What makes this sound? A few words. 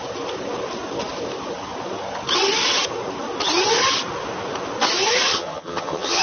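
drill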